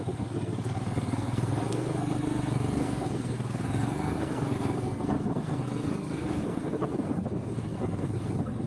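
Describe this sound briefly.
Motorcycle engine running steadily under way.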